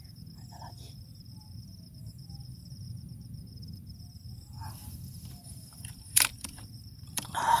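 A steady high-pitched insect trill over a low rumble of wind and handling noise. A sharp click about six and a half seconds in and a short, louder rustle near the end.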